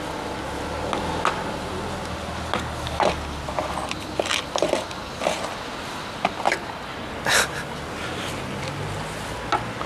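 Sharp plastic clicks and knocks, about a dozen spread unevenly, from a clip-lock plastic food container being set down on a wooden bench, its latched lid unclipped and pulled off, with dry cat kibble rattling inside.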